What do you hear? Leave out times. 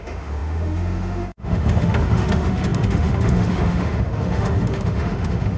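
Vehicle engine running with a steady low hum.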